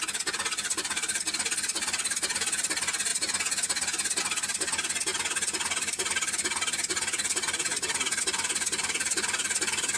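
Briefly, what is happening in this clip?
1975 Rolls-Royce 6.75-litre V8 with twin SU carburettors running steadily, heard close up in the open engine bay, under a steady high-pitched hiss that is the loudest part of the sound.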